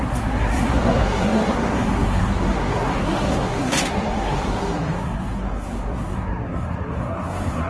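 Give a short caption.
A motor vehicle engine running steadily.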